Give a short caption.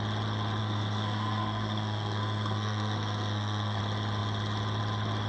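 Oliver farm tractor's engine running steadily under load, pulling a plow through grass sod, with a strong steady low hum.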